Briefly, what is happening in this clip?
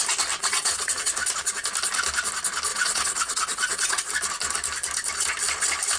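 A glass fibre pen scrubbing rapidly back and forth over metal battery contacts, a continuous fast scratchy rasp, scouring the corrosion off the contacts.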